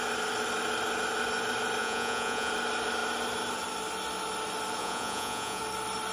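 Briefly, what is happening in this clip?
STYLECNC STL1530-A wood CNC lathe running and cutting a wooden spindle: a steady motor whine over the hiss of the cutters removing wood.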